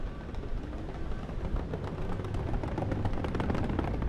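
City street noise: a low steady rumble of traffic, with a rapid clattering rattle of many clicks a second building from about halfway through and stopping near the end.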